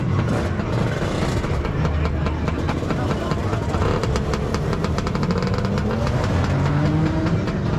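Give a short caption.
Motor scooter engines running.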